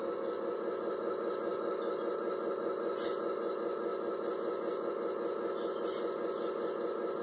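Radio-controlled model Scania truck running with a steady, rhythmic engine-like drone, broken by two short hisses about three seconds in and again about six seconds in.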